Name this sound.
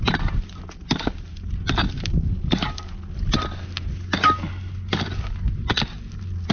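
chopping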